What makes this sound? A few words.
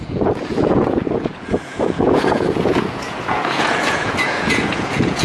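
wind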